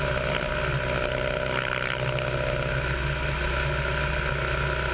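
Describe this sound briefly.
Biplane's piston engine and propeller running steadily in flight, heard from a camera on the upper wing with airflow rushing over the microphone.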